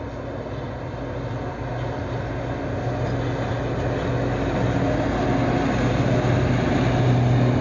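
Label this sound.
diesel locomotive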